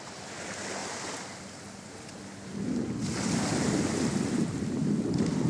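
Small sea waves washing onto a sandy beach. From about two and a half seconds in, wind buffets the microphone with a loud low rumble over the surf.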